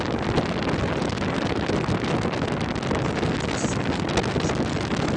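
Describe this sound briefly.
Steady rush of wind and road noise inside a moving car.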